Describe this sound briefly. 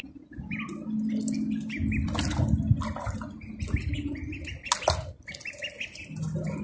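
Ducklings dabbling in a small bowl of water, making faint drips, splashes and bill clicks, with a few soft peeps.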